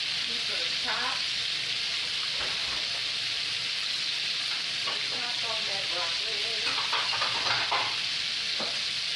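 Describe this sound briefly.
Breaded chicken breast tenderloins frying in a skillet of hot oil: a steady sizzle, with a few sharp clicks along the way.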